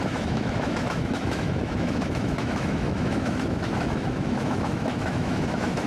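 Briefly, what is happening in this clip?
Class 37 diesel locomotive's English Electric V12 engine working hard (a 'thrash'), heard from a carriage window behind it: a loud, steady drone, with wheels clicking over rail joints and wind rushing past.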